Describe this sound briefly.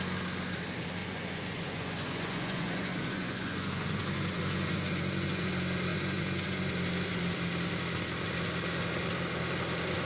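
Volkswagen Caribe 1.6's carbureted four-cylinder engine running at a fast idle: the carburetor needs adjusting and the idle sits too high.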